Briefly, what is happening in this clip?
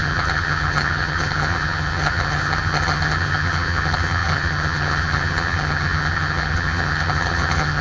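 Motorcycle engine pulling away from a crawl and accelerating, its pitch rising steadily.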